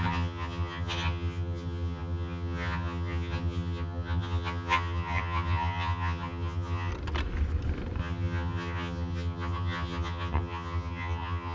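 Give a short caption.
Hand-cranked jacks being wound down under a tractor's front subframe, with a string of small irregular clicks and knocks from the crank mechanism.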